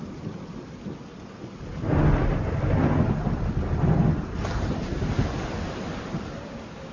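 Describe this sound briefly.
Thunderstorm ambience: rain with rolling thunder.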